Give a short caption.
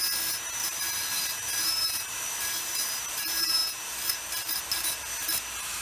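Handheld rotary tool running at high speed with a steady high whine, its bit grinding against the cut edge of a glass bottle neck to smooth it into a bottleneck slide.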